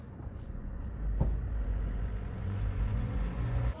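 A car's engine, a low steady rumble that grows louder as the vehicle comes close down the alley. There is one short click about one and a half seconds in.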